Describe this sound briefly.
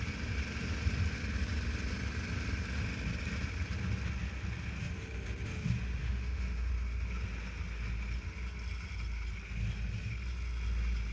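Honda CR250 two-stroke motocross bike being ridden off-road, its engine revving up and falling back as the throttle opens and closes, over a heavy low rumble.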